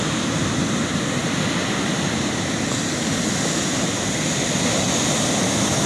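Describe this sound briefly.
Ocean surf breaking on a beach.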